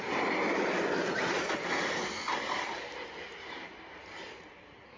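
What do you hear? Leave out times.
Team Corally Kagama electric RC monster truck driving on asphalt on a 4S battery.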